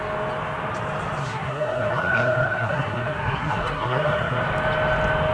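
Boeing 767-300ER jet engines running: a dense roar with a steady hum and a whine that climbs in pitch near the end, the noise slowly growing louder as the engines spool up for takeoff.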